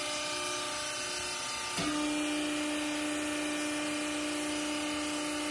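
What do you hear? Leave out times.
Hydraulic power unit of a vertical clothing baler running with a steady hum.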